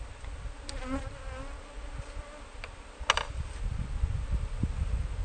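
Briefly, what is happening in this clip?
Asian honey bees (Apis cerana) buzzing around their exposed comb.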